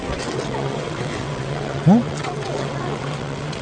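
Busy outdoor market background with a steady low hum, and a short voiced exclamation about two seconds in.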